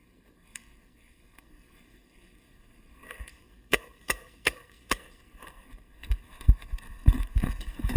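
Four sharp paintball marker shots a little under half a second apart, about three and a half seconds in, followed by heavy thumps of running footsteps on the forest floor.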